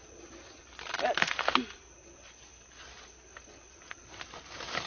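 Dry banana leaves and undergrowth rustling and crunching as a person shifts a heavy bunch of green bananas and steps through the litter. The loudest rustle comes about a second in, followed by scattered footsteps. A faint steady high insect buzz sits underneath.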